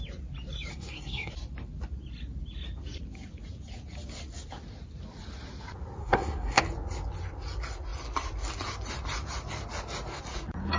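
Kitchen knife cutting and scraping fat off a raw beef heart on a wooden cutting board: quiet rubbing, scraping strokes, with two sharp knocks against the board about six seconds in. A steady low rumble underlies it and grows louder near the end.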